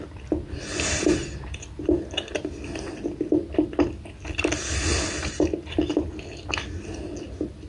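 Close-up chewing of toasted bread topped with poultry sausage: a run of short, wet, crunchy clicks from the mouth, with two longer soft hisses about a second and a half and five seconds in.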